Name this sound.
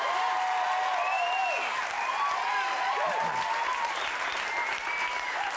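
audience applause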